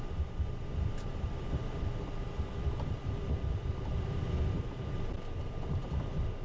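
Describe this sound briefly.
Airbus A320 cockpit noise while taxiing: a steady, loud low rumble from the jet engines at taxi thrust and the rolling airframe, with a few constant high-pitched tones running through it.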